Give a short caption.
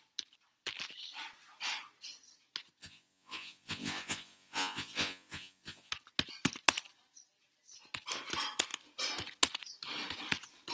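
Computer keyboard typing in irregular bursts.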